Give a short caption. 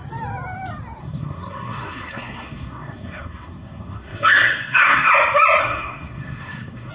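Newborn American Pit Bull Terrier puppy, eleven days old, whimpering and squeaking in thin wavering cries while held in the hand.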